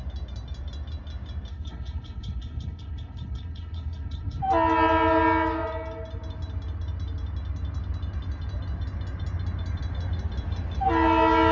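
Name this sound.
train horn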